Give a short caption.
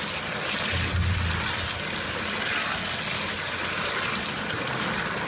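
Chicken karahi masala frying in oil in a non-stick pan over a raised flame, a steady sizzle as it is stirred with a spatula.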